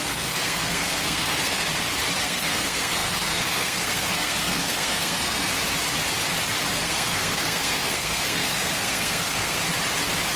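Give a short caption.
Heavy rain falling in a steady, even hiss that does not let up or change.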